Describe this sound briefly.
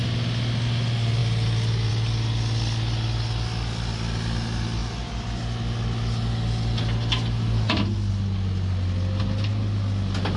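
Heavy tracked excavator diesel engines running steadily during a recovery job, the engine note shifting a few times as the load changes.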